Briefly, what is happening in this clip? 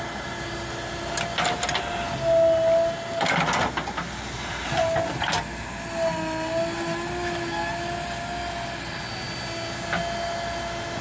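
JCB 3DX backhoe loader's diesel engine and hydraulics running as the backhoe digs soil and dumps it into a tractor trolley: a steady whine that dips briefly in pitch now and then over a low rumble, with occasional sharp clanks and knocks from the bucket and arm.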